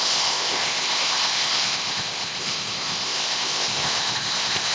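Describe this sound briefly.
Small sea waves breaking and washing up a sandy beach.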